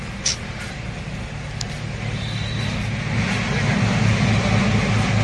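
Steady low rumble of outdoor background noise, growing louder over the last few seconds.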